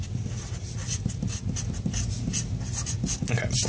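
Crayola felt-tip marker writing on paper: a run of short, quick strokes as an equation is written out.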